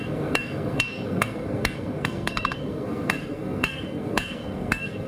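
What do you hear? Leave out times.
Hand hammer striking red-hot steel on an anvil, forging a knife blade.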